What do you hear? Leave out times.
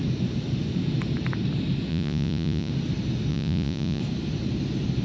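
Jet airliner cabin noise on the descent: the steady rumble of the engines and the airflow past the fuselage, heard from inside the cabin, heaviest in the low range and unchanging throughout.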